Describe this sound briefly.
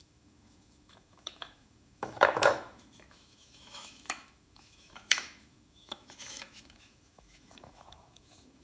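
Wooden parts of a hand-built model gearbox knocking and clacking as they are handled and set down: scattered light clicks.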